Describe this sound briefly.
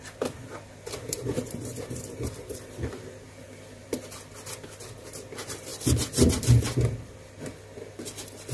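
A glue brush scraping in quick strokes over the rough leather midsole of a shoe as glue is spread on, in several bursts of brushing with short pauses between. A faint steady low hum runs underneath.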